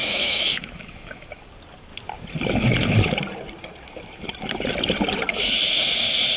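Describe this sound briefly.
Scuba diver breathing through a regulator underwater.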